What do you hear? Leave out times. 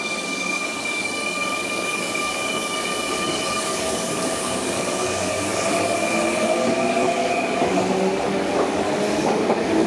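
Sotetsu 9000 series electric train pulling away from a station.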